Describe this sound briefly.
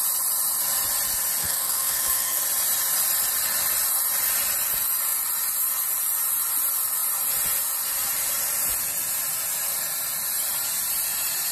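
160 A CNC plasma cutting torch cutting steel plate: a loud, steady hiss of the plasma arc and its air jet.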